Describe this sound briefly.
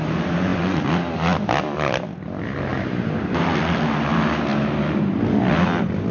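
Racing quad ATV engines revving and accelerating, several overlapping, their pitch rising and falling with the throttle.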